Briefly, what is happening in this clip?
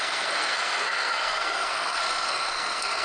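Steady high whine of an electric RC crawler's motor and gearbox as the Traxxas TRX-4 Defender pulls two other RC trucks under load, over a rough noise of tyres on pavement, leaves and gravel.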